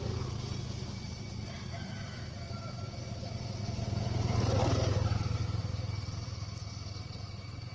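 A motor vehicle's engine running steadily close by, growing louder around the middle and then easing off.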